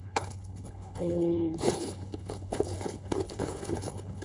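A pile of loose metal car keys rattling and clinking as a hand rummages through a plastic tub, in quick irregular clicks from about two seconds in, over a steady low hum.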